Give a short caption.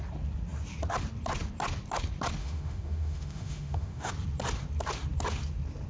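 Footsteps crunching over a forest floor of dry pine needles and twigs.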